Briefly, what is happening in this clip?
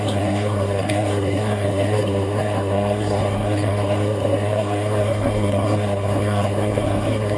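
Case IH 5230 tractor's six-cylinder diesel engine running steadily under load, with an unchanging low hum, as it pulls a field cultivator through the soil.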